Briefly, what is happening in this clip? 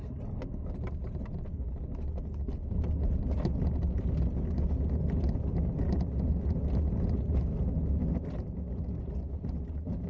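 Glider's take-off run on a grass strip under aerotow, heard from the cockpit: a sudden start as it begins to roll.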